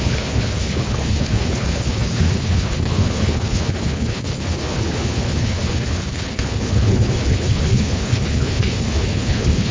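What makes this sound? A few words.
thunderstorm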